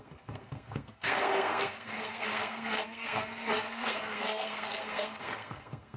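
Stick blender running in a plastic jug of cold-process soap batter, blending in purple colourant. It starts about half a second in and runs with a steady motor hum, its head clicking and knocking against the jug. It stops shortly before the end, and a few lighter knocks follow.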